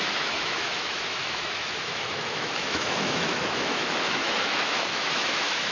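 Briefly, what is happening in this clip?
Small waves breaking and washing up a sandy beach.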